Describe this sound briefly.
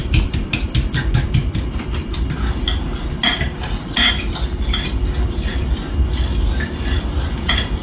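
A fork stirring eggs, milk and sugar in a full glass bowl, its tines clinking rapidly and steadily against the glass.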